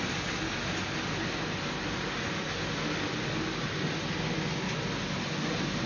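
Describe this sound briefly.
Machinery of a circuit-board recycling line running as one steady, dense noise.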